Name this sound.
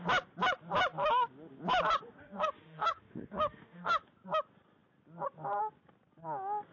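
goose call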